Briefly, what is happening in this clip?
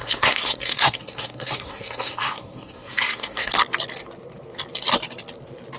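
Foil trading-card pack wrappers being torn open and crumpled by hand, with cards handled and stacked.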